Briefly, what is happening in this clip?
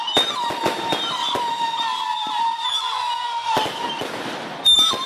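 A fireworks display: a dense crackling of bursting shells.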